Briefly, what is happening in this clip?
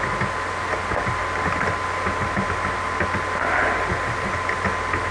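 Computer keyboard keys clicking irregularly as a short note is typed, over a steady background hiss with a low hum and a thin constant tone.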